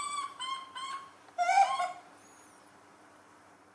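Baby macaque giving four short high-pitched calls in quick succession, the last one the loudest.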